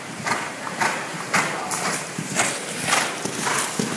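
Horse's hoofbeats cantering on arena sand, growing closer, about two strides a second.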